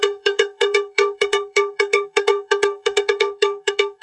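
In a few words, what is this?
bell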